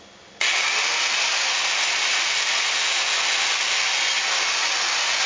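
Power drill starting up about half a second in and running steadily as it drills holes at centre-punched marks in a rolling ball sculpture frame.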